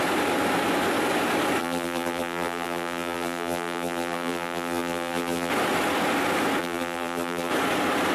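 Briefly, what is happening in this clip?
Steady running of heavy diesel machinery, an asphalt paver and a tipper semi-trailer truck whose body is tipping up to unload into the paver's hopper. A steady whine runs through the drone.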